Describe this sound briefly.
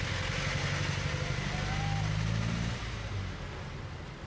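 Street traffic noise with a vehicle engine running.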